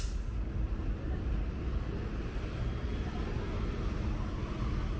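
Steady city street traffic noise with a heavy low rumble, and a brief sharp hiss just after the start.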